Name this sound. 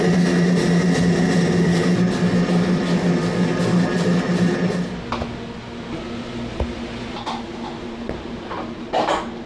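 palette knife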